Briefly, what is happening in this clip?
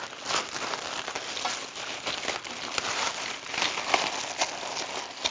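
A plastic bag of hardware crinkling and rustling as it is handled and worked open by hand, in many small irregular crackles.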